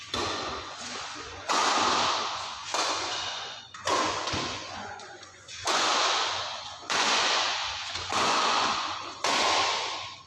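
Badminton rackets striking a shuttlecock back and forth in a rally, about ten sharp hits roughly a second apart. Each hit rings out and fades in the hall.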